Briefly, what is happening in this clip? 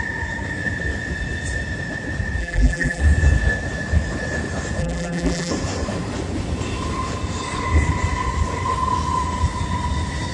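Loaded freight train of covered hoppers and tank cars rolling across a steel trestle bridge: a steady low rumble broken by frequent clunks of wheels over the rail joints, with wheel squeal in long high whines that come and go.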